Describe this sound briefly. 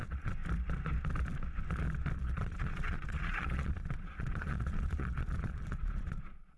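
A camera sled dragged over grass: a loud scraping, rattling rumble with many knocks.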